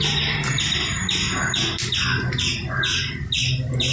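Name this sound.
chirping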